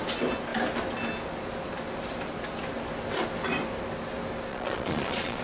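Clicks and knocks from a stainless refrigerator's door dispenser paddle and door being worked, in three pairs a fraction of a second apart, as the freshly repaired dispenser is tested. A steady low hum runs underneath.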